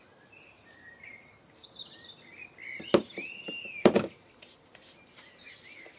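Two sharp knocks about a second apart as aluminium engine chassis parts are set down on a bench mat, with birds chirping steadily in the background.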